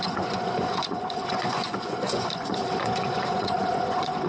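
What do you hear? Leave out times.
Steady hum of a small fishing boat's idling engine, with sharp knocks and clatter on the deck as a freshly landed fish is handled in the landing net.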